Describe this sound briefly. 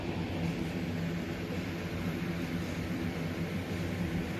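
Heavy wind-driven rain pouring down in a storm, a steady rushing noise heard from indoors through the window glass, with a low steady hum underneath.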